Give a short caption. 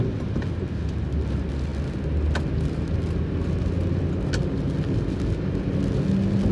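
Inside a car's cabin, driving on a rain-soaked road: a steady low rumble of tyres and engine, with a few faint ticks.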